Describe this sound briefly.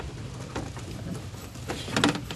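Small plastic clicks and rustles as a replacement 9006 halogen headlight bulb and its socket are worked back into the headlight housing.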